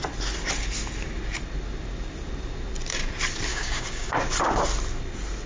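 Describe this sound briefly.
Paper pages of an old encyclopedia rustling as they are handled and turned.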